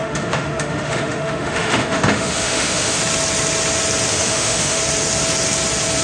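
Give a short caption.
Raw ground-beef burger patties sizzling in hot cast iron skillets.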